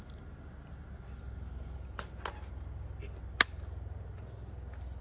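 A metal fork clicking a few times against a foil packet and its tray, the sharpest click about three and a half seconds in. Under it runs a steady low rumble.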